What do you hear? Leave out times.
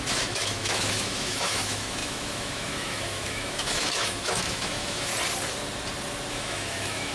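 Track maintenance machines on a tie replacement gang running with a steady low diesel hum.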